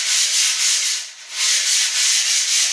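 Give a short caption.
Hand sanding the edge of pink foam insulation board with a sanding block, shaping a 45-degree bevel.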